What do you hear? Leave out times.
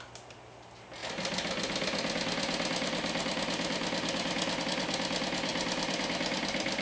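Industrial flatbed sewing machine stitching a zipper to a lining piece.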